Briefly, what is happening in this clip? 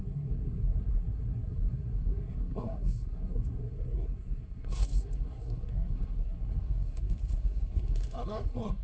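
Steady low rumble of a car's engine and tyres heard from inside the moving car.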